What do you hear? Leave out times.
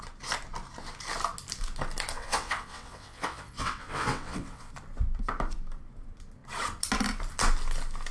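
Upper Deck SPx hockey card boxes being torn open by hand: plastic shrink wrap and cardboard tearing and crinkling, with irregular clicks and knocks as the boxes are handled and set down.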